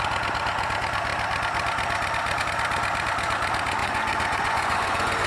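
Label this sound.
motorcycle engine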